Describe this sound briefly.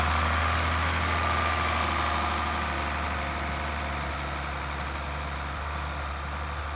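International Harvester 1066 tractor's turbocharged six-cylinder diesel engine running steadily.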